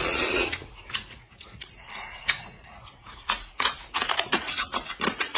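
Two people slurping noodles: a loud slurp at the start, then quick wet clicks and smacks of slurping and chewing, coming thicker in the last couple of seconds.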